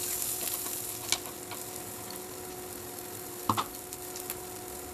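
Chopped red onions and curry leaves sizzling in hot oil in a non-stick pan as they fry, stirred with a metal spoon. A steady hum from the induction cooktop runs underneath, with a light knock about a second in and a louder one past the middle.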